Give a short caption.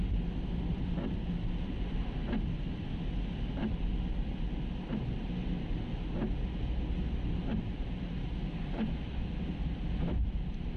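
Steady road and tyre noise heard inside a car driving on a rain-soaked road.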